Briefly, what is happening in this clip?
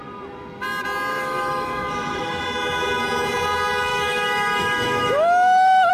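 Car horns honking in long, steady blasts from passing cars, several overlapping, in celebratory honking.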